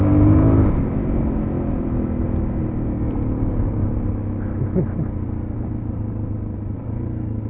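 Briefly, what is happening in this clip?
Suzuki DR-Z400's single-cylinder four-stroke engine running while riding.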